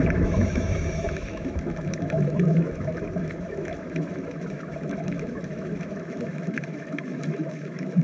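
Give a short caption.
Scuba diver's regulator breathing heard underwater, muffled through a GoPro housing.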